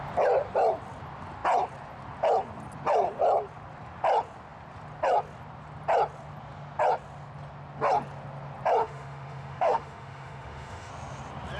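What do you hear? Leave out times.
Boxer barking steadily at a helper who stands still, a bark-and-hold guarding bark.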